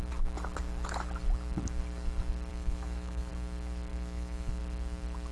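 A steady low hum, with a few light clicks and knocks in the first two seconds.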